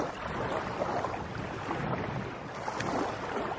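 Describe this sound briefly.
Wind buffeting the microphone over small lake waves lapping at the shore, a steady rushing hiss.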